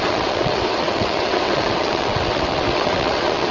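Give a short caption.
A shallow, fast-flowing forest river rushing steadily over rocks and riffles.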